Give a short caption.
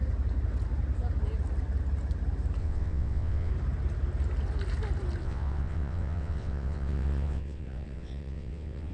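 Outdoor ambience that changes at two cuts: a heavy low rumble, like wind on the microphone, with faint voices.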